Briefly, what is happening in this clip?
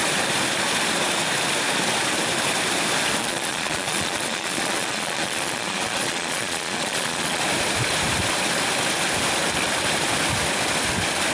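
A small woodland waterfall: a brook cascading over a tangle of branches and a fallen log, with a steady rushing splash. A few brief low bumps come late on.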